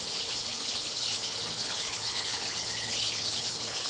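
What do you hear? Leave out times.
Steady hissing background noise with a faint low hum underneath, with no distinct events.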